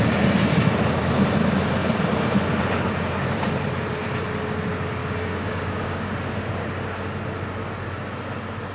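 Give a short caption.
JR Central KiHa 25 two-car diesel railcar approaching, passing close by and receding.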